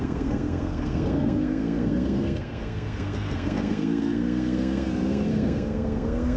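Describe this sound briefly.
KTM 300 XC-W TPI dirt bike's single-cylinder two-stroke engine being ridden hard.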